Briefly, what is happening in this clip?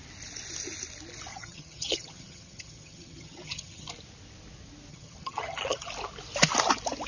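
Shallow rice-field water trickling and splashing.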